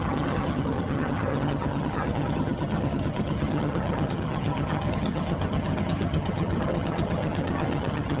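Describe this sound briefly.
Concrete mixer machine running steadily, its engine giving a fast, even beat. Now and then gravel and cement tipped from wheelbarrows into its loading skip rattle and scrape in over it.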